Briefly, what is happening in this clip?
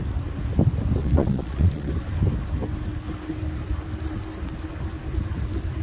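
Wind buffeting the microphone of an e-bike rider in motion.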